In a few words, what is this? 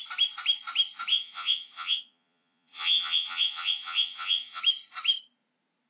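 marmot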